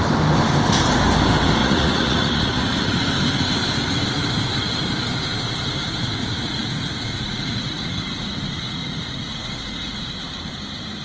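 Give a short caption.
An ALn 668 diesel railcar approaching, passing close and running away.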